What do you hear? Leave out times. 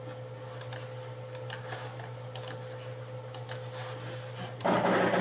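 Scattered clicks of a computer mouse and keyboard over a steady low hum.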